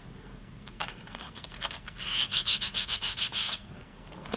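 Hand-sanding the edge of a small cardstock piece: a burst of quick back-and-forth rasping strokes, about six a second, starting about two seconds in and lasting about a second and a half. A few light taps fall before and after it.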